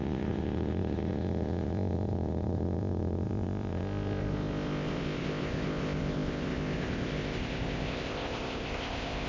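Boeing Stearman biplane's radial engine and propeller running at a steady drone with many even overtones, heard from a camera mounted on the wing. From about halfway a rushing wind noise grows over it and the engine tone blurs.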